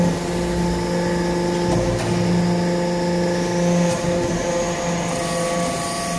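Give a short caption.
Hydraulic metal-chip briquetting press running.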